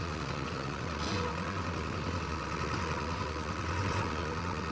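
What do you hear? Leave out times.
JCB 3DX backhoe loader's diesel engine running steadily while the backhoe arm digs and lifts soil.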